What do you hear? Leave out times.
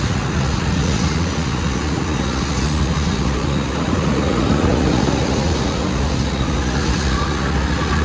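Steady rumble of city road traffic on a busy avenue, with engines and tyres blending into one continuous noise.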